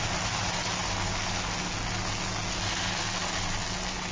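Oats dosa batter sizzling steadily on a hot iron dosa tawa as it is spread thin with a ladle.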